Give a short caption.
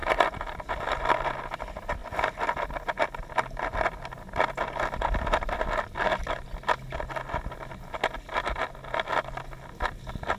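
Underwater ambience picked up by a camera submerged in a swimming pool: a steady muffled hiss and rumble with a low hum and frequent irregular clicks and ticks.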